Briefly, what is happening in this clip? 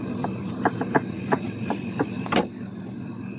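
Chef's knife slicing a cucumber on a plastic cutting board.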